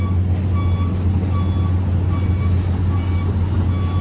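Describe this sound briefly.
Door-closing warning beeps on a Metro-North passenger coach.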